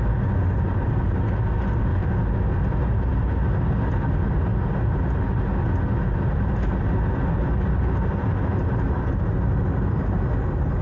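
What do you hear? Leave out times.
A car driving along a road.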